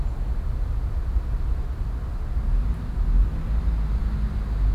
cologne, weiden, lenau-hoelderlinstrasse, gang unter bäumen
nachmittags in einfamilienhaussiedlung, ein luxus pkw startet, gang durch regennassen weg unter bäumen, hundespaziergänger, schritte auf matschigem grund
soundmap nrw - social ambiences - sound in public spaces - in & outdoor nearfield recordings